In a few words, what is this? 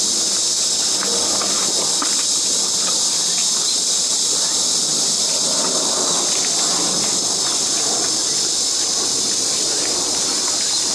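insects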